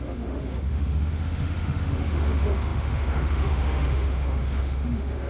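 A steady low engine rumble that swells about half a second in and eases near the end, with people talking over it.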